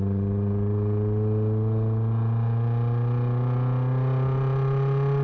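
Nissan S13 240SX engine and its straight-piped ISR catback and test-pipe exhaust, heard from inside the cabin, pulling under steady throttle with the note climbing slowly in pitch.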